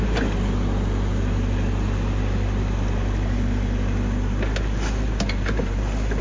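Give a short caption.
New Holland mini excavator's diesel engine running steadily under hydraulic load while its bucket digs out a beaver dam of sticks and mud.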